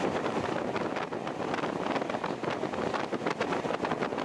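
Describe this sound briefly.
A train running at speed heard from an open window: a steady rush of wind over the microphone mixed with the running noise of the train.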